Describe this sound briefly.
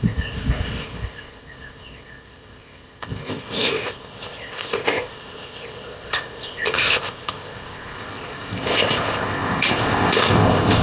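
A steel ladle and metal cooking pots clinking, knocking and scraping in scattered, irregular strokes.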